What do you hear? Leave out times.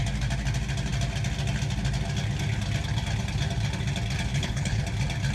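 1957 Chevrolet pickup truck's engine idling steadily, heard through its twin exhaust pipes during a run test.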